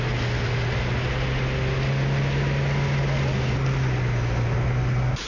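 A vehicle engine running steadily at one pitch, with a strong low hum over loud rushing noise. It cuts in just after the start and stops suddenly about five seconds in.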